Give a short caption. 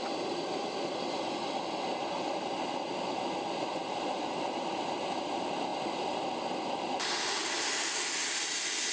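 Steam blasting from the boiler blowdown valves on the sides of a 7½-inch gauge live steam locomotive, a loud steady hiss as the boiler pressure is released after shutdown. The hiss shifts in tone abruptly a few times.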